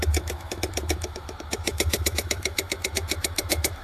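A small metal tin shaken over a stainless steel cup to tip out instant mashed potato flakes: a rapid, even clicking, about seven or eight clicks a second, that stops shortly before the end.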